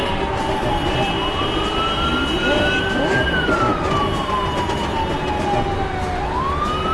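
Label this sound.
siren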